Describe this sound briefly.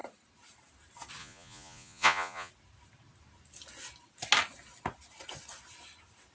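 Stiff 4–5 oz oiled Kodiak leather pouch being worked and turned inside out by hand: faint rubbing and creasing of the leather.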